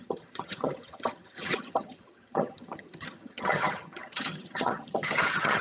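Handling noise from artificial flowers and tulle being arranged: irregular rustles and light clicks, with short quiet gaps.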